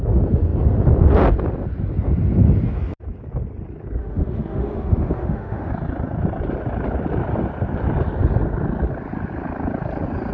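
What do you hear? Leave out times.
Wind buffeting the microphone in irregular gusts.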